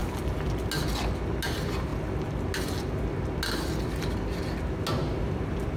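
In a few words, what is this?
ladle stirring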